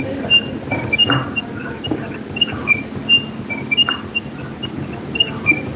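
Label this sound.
chirping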